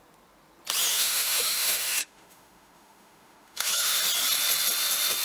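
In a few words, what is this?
drill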